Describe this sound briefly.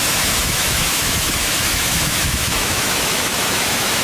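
Steady, loud hiss of even noise with no pitch or rhythm.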